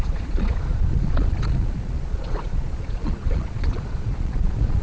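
Low wind rumble on the microphone, with scattered faint splashes and ticks from a hooked trout being played at the surface on a fly rod.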